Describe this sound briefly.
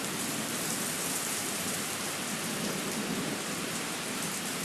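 Heavy thunderstorm rain pouring steadily, with wind, an even and loud hiss of water.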